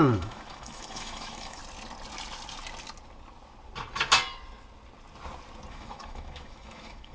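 Boiling water poured from a cup into a pot of seaweed and dried mussels sautéed in sesame oil: a splashing pour that stops about two and a half seconds in, then the soup bubbling. A short falling tone opens it, and another short pitched sound comes a little after the pour.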